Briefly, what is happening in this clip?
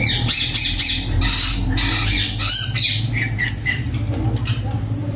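Parrots squawking, in bursts of short, sharp calls that come and go, over a steady low hum.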